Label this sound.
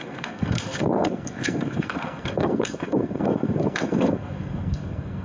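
rifle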